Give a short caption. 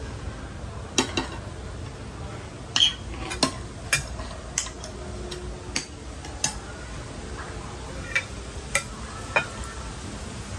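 Eating utensils clinking against bowls and dishes as a meal is served and eaten: about a dozen sharp, irregular clinks over a steady low background.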